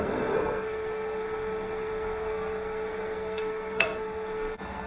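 Small bench lathe motor running with a steady hum while a watch case is worked with abrasive. The rubbing noise drops away under a second in, and a single sharp metal click comes about four seconds in.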